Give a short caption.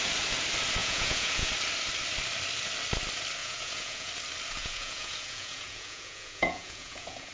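Ginger-garlic paste sizzling in hot oil in an aluminium pot.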